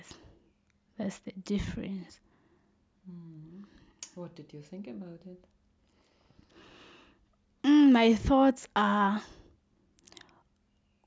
The interview with Nosiku Mundia was recorded shortly after her return from Binga where she accompanied Maria Ntandiyana and Cleopatra Nchite, two representatives of Sinazongwe women clubs on a visit to the women’s organisation Zubo Trust. Nosiku is still excited. As for the other two women, it was her very first international journey into unknown territory... in the interview, Nosiko reflects on her role as the record-keeper, the one who documents the event in service for the others to assist memory and for those back home so even they may learn by listening to the recordings. Here i ask her about any differences in the lives of women she may have noticed...
the entire interview with Nosiku is archived here:
Sinazongwe, Zambia, 27 August 2018, 16:30